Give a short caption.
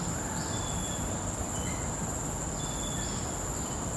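Outdoor garden ambience: a steady low rumble under a constant high whine.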